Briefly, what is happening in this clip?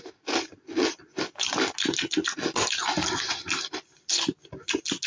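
Close-up crunching and chewing of hard crinkle-cut potato crisps.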